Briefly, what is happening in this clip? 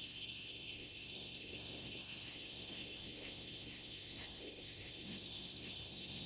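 Large brown cicada (aburazemi) singing: a loud, continuous high sizzle.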